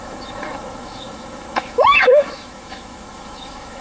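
A child's brief high-pitched cry about halfway through, rising in pitch, with a sharp click just before it; otherwise only a faint steady outdoor background.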